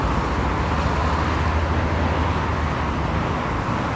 The Drive Moor Place Woodlands Oaklands Avenue Oaklands Grandstand Road Town Moor
By the gate
that sounds the runners passing by
In a puddle
grey leaves slowly turning to soil
A gull performs its rain dance
tricking worms to the surface
Traffic